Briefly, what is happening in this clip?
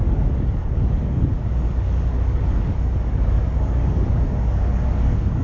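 Wind blowing across the microphone, a steady low rush with no clear tones.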